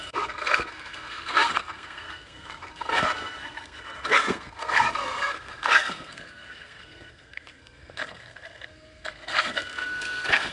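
A series of irregular scrapes and crunches, about seven, with a quieter lull shortly after the middle.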